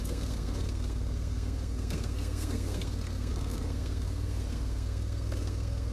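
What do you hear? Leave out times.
KTM 1290 Super Adventure's V-twin engine running steadily on a gravel track, under a constant low rumble.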